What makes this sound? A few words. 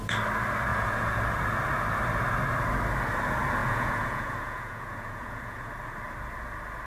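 torch lighter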